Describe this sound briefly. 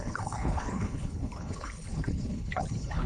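Canoe paddling: a wooden paddle dipping and pulling through the water in repeated strokes, with water splashing and lapping along the canoe's hull.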